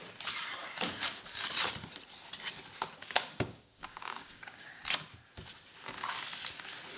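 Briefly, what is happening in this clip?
Cardboard Play-Doh multipack box being handled and pulled open: crinkling and scraping of thin cardboard and paper, with frequent knocks and clicks as the box and plastic tubs bump the tabletop.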